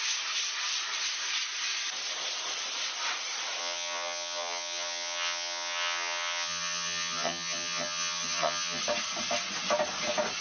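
Sandblasting gun hissing steadily as it blasts abrasive onto cast diesel-engine parts to strip rust and grime. In the second half, a run of sharp knocks and rattles joins the hiss.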